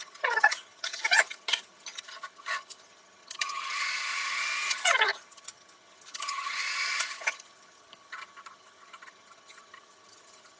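Clicks, taps and light rattles of film being threaded by hand through the sprockets and gate of a 1953 Bolex M8 8mm film projector. Two short bursts of a steady whirring noise come about four and seven seconds in.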